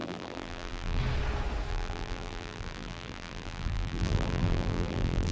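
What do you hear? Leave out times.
Rain and thunder.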